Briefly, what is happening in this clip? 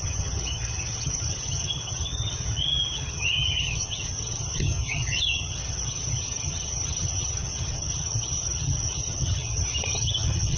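Night insect chorus, a steady high trill.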